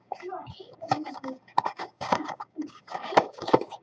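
Trading card packs being handled: foil pack wrappers crinkling and cards clicking against each other in irregular short crackles, with faint low muttering.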